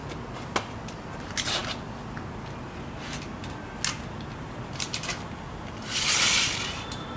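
Reel measuring tape being handled: a few light clicks and rustles, then a longer hissing slide of the tape about six seconds in, the loudest sound.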